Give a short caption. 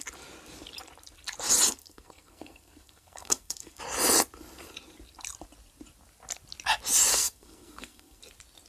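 A person eating close to the microphone: noodles slurped in, fried chicken bitten into and chewed, with irregular wet chewing and crunches.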